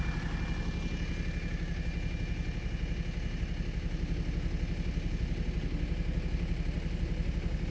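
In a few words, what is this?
bus engine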